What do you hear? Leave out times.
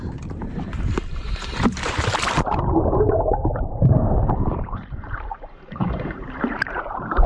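Water sloshing and splashing around a camera held at the water's surface.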